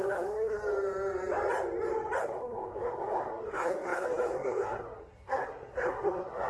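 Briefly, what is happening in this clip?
Many kennelled dogs barking and howling at once: sharp barks overlap with long, wavering howls, and the din dips only briefly now and then.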